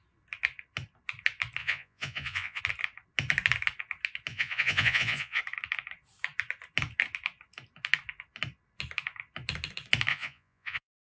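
Typing on a computer keyboard: quick runs of keystrokes with short pauses between words, stopping abruptly near the end.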